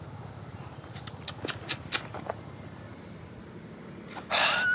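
A baby monkey gives one short cry about four seconds in, the loudest sound here. About a second in there is a quick run of five sharp, high clicks.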